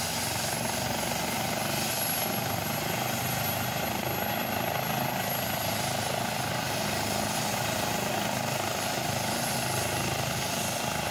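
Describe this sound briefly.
Airbus H135 air ambulance helicopter running on the ground with its main rotor turning, readying for take-off: a steady turbine and rotor sound that grows gradually louder.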